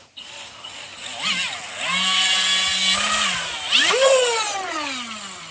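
The 3D-printed RC boat's 2300kv brushless outrunner motor whining under throttle. The pitch rises about one and a half seconds in and holds as a steady high whine, climbs sharply again around the middle, then glides down and fades near the end.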